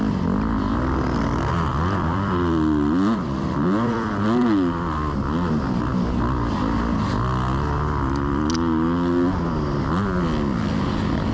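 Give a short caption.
Motocross bike engine revving hard and dropping back.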